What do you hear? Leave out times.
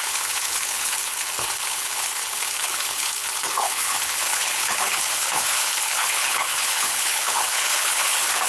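Sliced mountain yam and onion frying in canola oil in a skillet, sizzling steadily.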